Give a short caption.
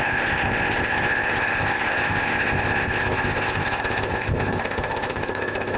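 Miniature steam locomotive built by Station Road Steam running along a small-gauge track: a steady mechanical clatter of its wheels and motion.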